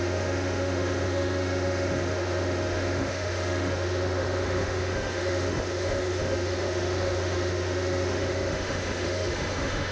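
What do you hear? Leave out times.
Small boat's outboard motor running steadily at speed, a loud low drone with several steady higher tones, with wind buffeting the microphone and water rushing past the hull.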